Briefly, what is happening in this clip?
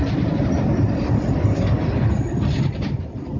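Indian Railways diesel locomotive passing close on the adjacent track, its engine running loud and low. Passenger coaches follow.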